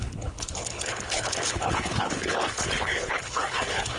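Two dogs panting and scrambling as they chase each other over a stick: a run of short, irregular breathy sounds that gets busier from about half a second in.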